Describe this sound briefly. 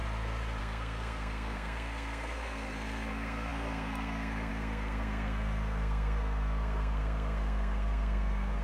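2006 Kawasaki Ninja ZX-6R 636's inline-four engine idling steadily.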